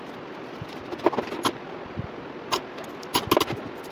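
Loose coins clicking and clinking against each other and a drawer bottom as they are gathered by hand into a small plastic cup. The clinks come in scattered clusters from about a second in and are busiest near the end.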